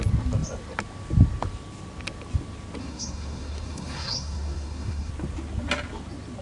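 Bajjis frying in hot oil in an iron kadai: a steady sizzle with scattered crackles. A bird chirps three times, short rising calls.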